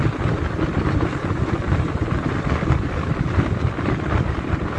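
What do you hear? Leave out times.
Steady rumble of a moving vehicle, with wind noise on the microphone.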